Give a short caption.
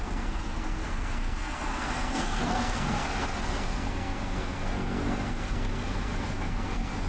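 BMW M3 E92's V8 engine pulling through the gears, heard from inside the cabin.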